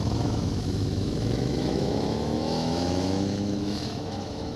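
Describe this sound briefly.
Motorcycle engines accelerating away from a stop. The engine pitch climbs, dips, and climbs again, over a steady low rumble.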